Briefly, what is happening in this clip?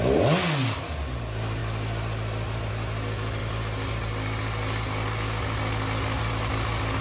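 A click and a short steady whine.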